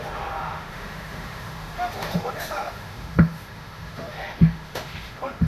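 Two sharp metallic knocks about a second apart in the second half, as a steel tyre lever is worked against the steel rim to pry a truck tyre's bead off.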